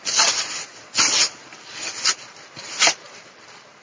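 A hand tossing cornflour-coated paneer cubes in a plastic bowl: soft scraping and rustling in four short bursts.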